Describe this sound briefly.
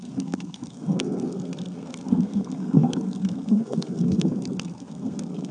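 Muffled underwater sound picked up by an iPhone sealed in a waterproof case: water moving and gurgling around the case, with many scattered sharp clicks.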